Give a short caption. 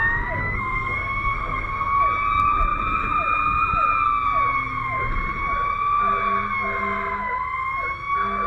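Fire engine's mechanical siren heard from inside the cab.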